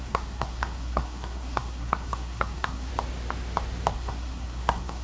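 Chalk tapping and scratching on a chalkboard as words are written: a string of light, uneven ticks, about three a second, stopping near the end.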